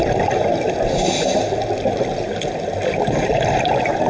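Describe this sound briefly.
Scuba regulator breathing heard muffled underwater.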